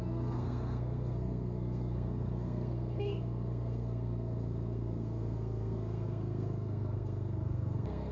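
Car engine running steadily on the move, heard from inside the car as a continuous low drone with road noise. The engine note changes near the end.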